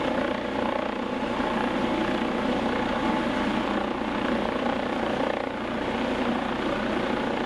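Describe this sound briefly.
Eurocopter EC155 twin-turboshaft helicopter running at a steady level: a continuous rotor and turbine noise with a thin, steady high whine in it.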